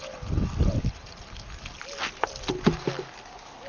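Water poured from a plastic bottle trickling into a scorpion burrow in the soil, flooding it to drive the scorpion out. A few sharp clicks follow in the second half.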